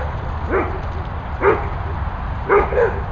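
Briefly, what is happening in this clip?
A dog barking repeatedly, about seven short barks at irregular intervals, the kind of alert barking at a supposed intruder that the handler dismisses as nobody being there.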